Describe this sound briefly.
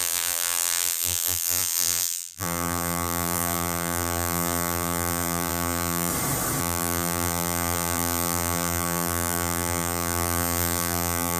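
Steady hiss of compressed air and primer atomising from a gravity-feed paint spray gun, coating a bare steel bumper.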